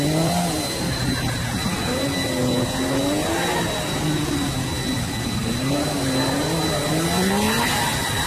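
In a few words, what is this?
toy car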